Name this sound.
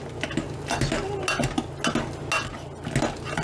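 stick blender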